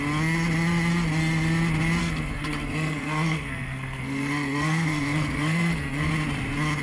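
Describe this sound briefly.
Yamaha YZ125 two-stroke single-cylinder dirt bike engine revving up and down under throttle.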